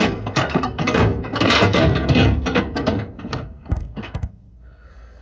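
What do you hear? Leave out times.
Glass microwave turntable plate clattering against its roller ring and the oven floor as it is put back in.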